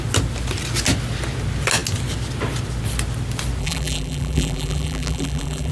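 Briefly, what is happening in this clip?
Stiff chromium trading cards being handled and slid one by one off a stack, giving scattered sharp clicks and snaps at irregular intervals, over a low steady hum.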